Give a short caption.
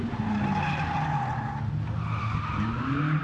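Small hatchback car engines revving hard while drifting, the pitch rising and falling again and again, with tyres squealing on the tarmac.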